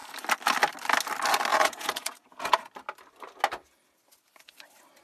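Clear plastic packaging crinkling as an action figure is pulled out of its bag: dense crackling for about two and a half seconds, then a few scattered crackles, stopping near four seconds in.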